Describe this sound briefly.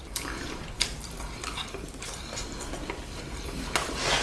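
Spoons and chopsticks clinking and scraping against dishes during a meal, with several sharp clicks spread through.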